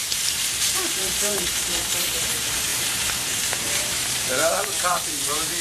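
Steady sizzle of food frying on a kitchen grill, with faint murmured voices.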